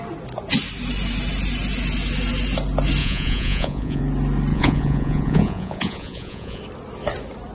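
Portable dental unit spraying from a handpiece into a bucket: a loud hiss for about three seconds, with a short break near the end, over a steady low motor hum from the unit's mini compressor that stops a little after halfway. A few sharp clicks scattered through.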